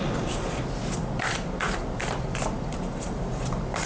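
A deck of oracle cards shuffled by hand: a quiet run of irregular card clicks and slaps, about two or three a second, the sharpest a little over a second in.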